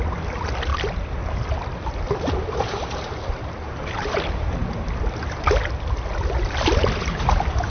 monheim, rhein bei hochwasser
frühjahr 07 nachmittags - rheinhochwasser ruhig und langsam ziehend, gluckern bei umspültem anlegestand - monoaufnahme direkt mikrophonie
soundmap nrw - sound in public spaces - in & outdoor nearfield recordings
klappertorstrasse, am rheinufer